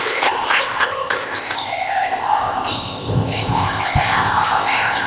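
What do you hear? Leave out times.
Handball bouncing and being dribbled on a wooden sports-hall floor, a series of sharp echoing knocks, among players' and spectators' calls.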